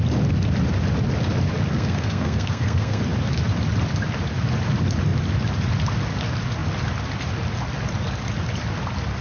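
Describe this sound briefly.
Steady rain falling through trees, with individual drops ticking.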